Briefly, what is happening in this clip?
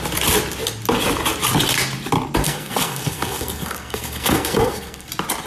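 Hands handling a cardboard box and the cardboard packing inserts inside it.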